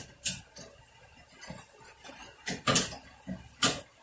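Metal parts of a tabletop propane fish fryer clicking and knocking as they are fitted and tightened by hand at the burner. It is a string of short, separate clicks, the loudest about three and four seconds in.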